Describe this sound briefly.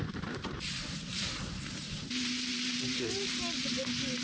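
Bacon-wrapped chicken and beef shish kebabs sizzling in a pan over campfire coals.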